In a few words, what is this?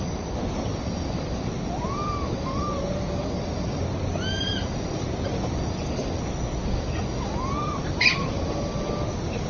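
monkey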